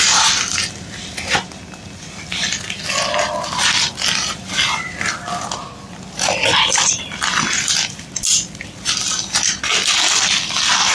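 Scissors cutting through a plastic bubble mailer and the plastic crinkling as it is handled and pulled open, in irregular bursts with short pauses. A sharp click about eight seconds in.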